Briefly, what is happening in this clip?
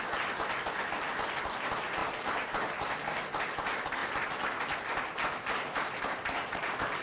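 Audience applauding, breaking out suddenly and continuing at a steady, loud level.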